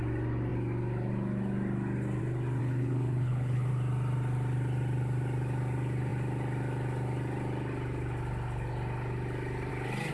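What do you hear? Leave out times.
1976 Ford F-350's carbureted engine cold-started after two years unstarted.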